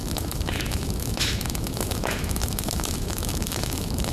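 Wood campfire crackling, a steady low rumble of flame under sharp irregular pops of burning wood, the loudest a little past two seconds in and a quick run of three near the three-second mark.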